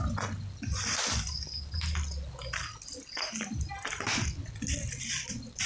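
Small fire of dry leaves and bamboo litter crackling, with irregular sharp snaps and pops.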